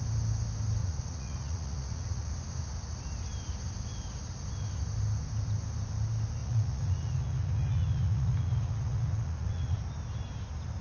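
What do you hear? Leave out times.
Steady, high-pitched chorus of late-summer insects, crickets or katydids.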